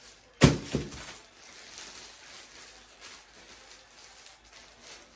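Clear plastic wrapping crinkling and rustling as a fishing rod is pulled out of its sleeve. A sharp knock comes under half a second in, followed by a smaller one.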